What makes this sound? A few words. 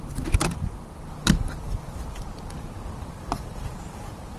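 knock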